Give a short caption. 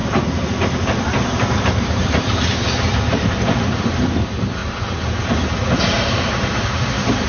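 Narrow-gauge steam train rolling slowly past on the rails: the wheels click over rail joints over a steady low rumble.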